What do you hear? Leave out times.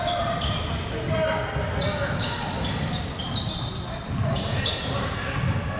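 Basketball game on a hardwood gym floor: the ball bouncing as it is dribbled, with the chatter of players and spectators echoing through the large hall.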